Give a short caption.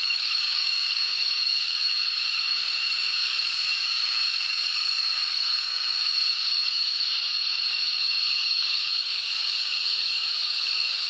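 F-15 Eagle's twin Pratt & Whitney F100 turbofans at taxi power: a steady, loud, high-pitched whine with two piercing tones over a rush of engine noise.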